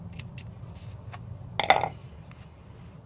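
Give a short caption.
Small spring-loaded thread snips handled on a wooden tabletop.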